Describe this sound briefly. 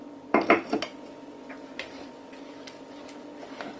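A spoon and a spatula knocking and scraping against a plastic bowl while grated zucchini batter is stirred.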